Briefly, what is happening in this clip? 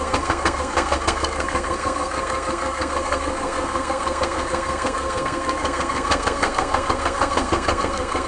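Electric domestic sewing machine stitching a long straight seam at a steady speed.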